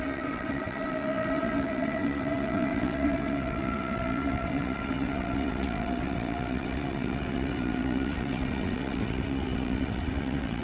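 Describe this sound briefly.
DSB Litra EB (Siemens Vectron) electric locomotive hauling passenger coaches, its traction motor whine rising slowly and steadily in pitch as it accelerates. Under it runs a steady hum and the low rumble of wheels on rails.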